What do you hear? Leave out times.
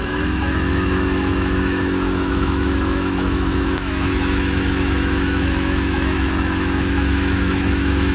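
Two single-cylinder four-stroke scooter engines, a Honda Activa 125 and a TVS Jupiter 110, held at high revs under heavy load as the scooters pull against each other on a rope.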